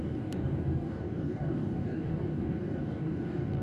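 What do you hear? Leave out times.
Steady in-flight cabin noise of a Boeing 737-800: the drone of its CFM56 turbofan engines and the rush of air along the fuselage, heard from a window seat.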